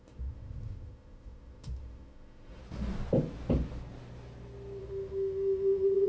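Contrabass sample resynthesized through an FFT bin filter in SuperCollider and slowed to a twentieth of its speed. After a few faint clicks come two short, low swooping strokes about three seconds in, then a steady pure tone that fades in and slowly swells.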